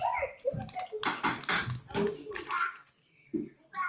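Indistinct talking, with a plastic potato-chip bag crinkling as it is handled for a moment about a second in.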